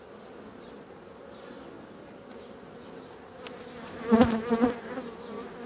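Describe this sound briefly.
Honeybees humming steadily over an open hive.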